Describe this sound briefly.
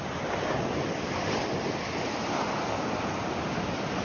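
Ocean surf, waves washing in and receding.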